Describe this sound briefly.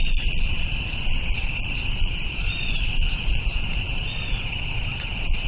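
A steady high insect trill, like crickets, with many short bird chirps over it and wind rumbling on the microphone.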